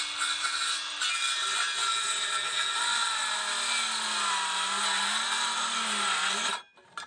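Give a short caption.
Parkside 20V cordless circular saw cutting through an OSB board. The motor's pitch sags lower as the blade bites.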